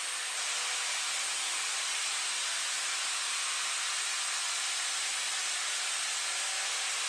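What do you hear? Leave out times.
Chicago Electric corded reciprocating saw (Harbor Freight item 62370) cutting across a wooden board with an old, worn blade.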